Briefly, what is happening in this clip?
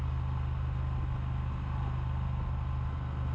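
Triumph motorcycle engine running steadily at cruising speed, with wind noise on the microphone.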